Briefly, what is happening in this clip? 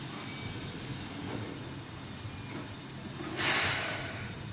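A Keihan 6000-series electric train standing at the platform lets off compressed air in two loud hisses.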